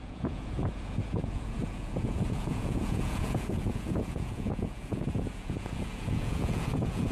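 Wind buffeting the microphone of a phone filming from a moving car, in irregular gusty thumps over a steady low rumble of the car on the road.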